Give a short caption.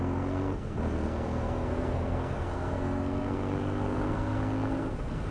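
Royal Enfield Interceptor 650's parallel-twin engine through a Barrel Atom aftermarket exhaust, accelerating hard through the gears.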